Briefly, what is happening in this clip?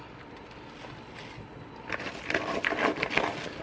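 Handfuls of chopped raw cabbage rustling and crackling as they are dropped into a pot of broth, in two bouts.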